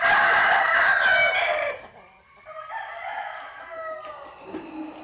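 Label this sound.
rooster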